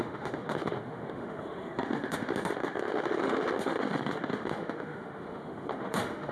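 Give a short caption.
Fireworks finale.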